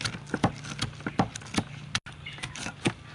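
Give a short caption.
Cleaver chopping fresh red chilies on a thick round wooden chopping block.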